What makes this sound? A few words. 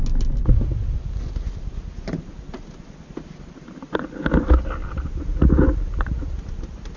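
fish splash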